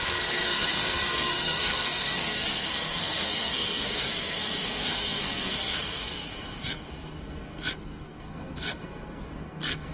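A loud steady hiss with faint steady tones in it, which drops away about five and a half seconds in. After that come short, sharp exhaled breaths about once a second: a man puffing through push-ups.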